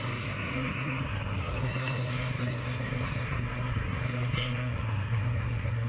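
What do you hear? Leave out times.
Motorcycle engine running steadily while riding.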